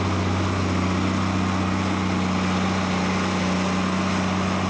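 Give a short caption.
Large farm tractor's diesel engine running steadily under load while pulling a plough, a deep even hum that swells slowly.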